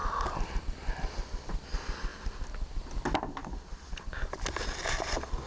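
Handling noise from a handheld camera being moved: a low rumble and rubbing against the microphone, with several sharp knocks and clicks from about two and a half seconds in.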